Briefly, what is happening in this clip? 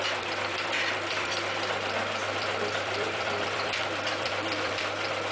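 Long-arm industrial zigzag sail-making sewing machine stitching sailcloth, its needle running at a steady rapid rate over a constant motor hum.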